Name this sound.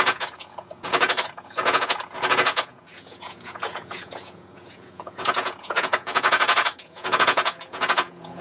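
file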